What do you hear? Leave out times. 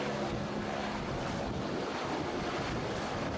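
Jet noise from a Lockheed Martin F-22 Raptor's twin Pratt & Whitney F119 turbofans at takeoff power as it rolls and lifts off: a loud, steady rushing noise, with short crackles over the top in the first part.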